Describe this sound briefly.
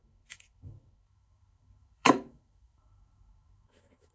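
A cardboard box handled on a wooden table.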